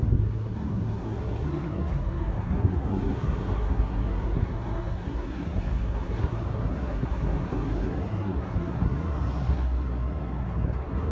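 Wind buffeting the microphone outdoors: a steady, uneven low rumble with a faint hiss above it.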